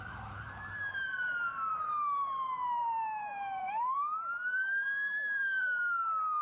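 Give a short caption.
Fire apparatus sirens on an emergency response.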